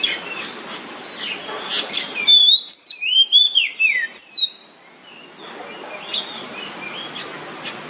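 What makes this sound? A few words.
magpie-robin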